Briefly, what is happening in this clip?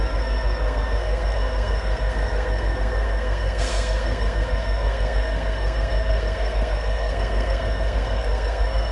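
Diesel freight train moving slowly.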